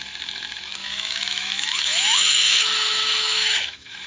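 DeWalt DCF682 8V MAX gyroscopic cordless screwdriver running free with nothing on the bit. It runs slowly at first, then its motor whine rises in pitch twice up to full speed, holds there for about a second and a half, and stops shortly before the end.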